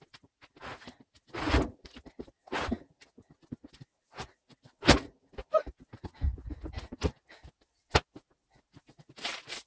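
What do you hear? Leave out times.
Irregular knocks, thuds and scraping, some in quick clusters and a few longer scraping stretches, like material being handled and dropped.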